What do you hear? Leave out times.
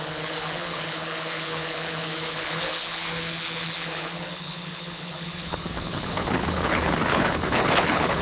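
Quadcopter's electric motors and propellers whining in flight, recorded from the onboard camera, the pitch of the motors wavering up and down as the throttle is worked, over a rush of wind noise.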